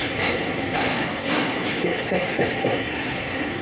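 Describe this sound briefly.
Hammering at a construction site: irregular knocks and strikes, often in quick clusters, over a steady machine hum.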